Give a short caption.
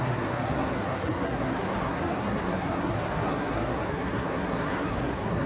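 Steady, fairly loud background noise: a low rumble and hiss with no distinct events.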